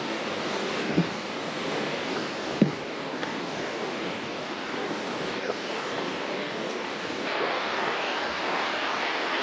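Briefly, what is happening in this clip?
Steady rush of a fast-flowing creek, Riley Creek.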